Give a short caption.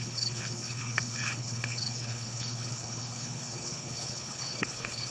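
Crickets chirping in a field at dusk: short high chirps repeating at an even pace over a steady high insect drone, with a steady low hum underneath and a few faint clicks.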